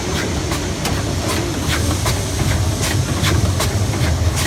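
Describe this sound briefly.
Knife pleating machine running.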